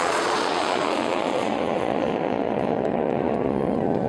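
Rocket motor exhaust noise just after liftoff: a loud, steady rush whose hiss dulls from about halfway through as the rocket climbs away.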